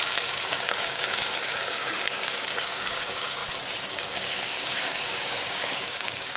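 Ground masala paste of fried onion, tomato and chana being poured into hot oil in a pan and sizzling steadily as it starts to fry.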